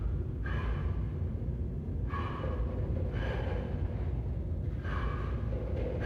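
A man breathing hard while shadow boxing: short, sharp exhales, about one every second or so, over a steady low hum.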